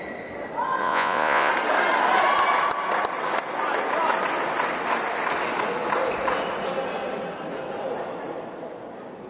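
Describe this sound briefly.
Indoor badminton rally: sharp, separate racket strikes on the shuttlecock echoing in a large hall, over a constant murmur of spectators.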